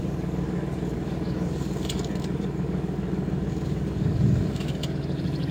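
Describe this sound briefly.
Massey Ferguson 3635GE tractor engine running steadily under load while pulling a raspberry transplanter.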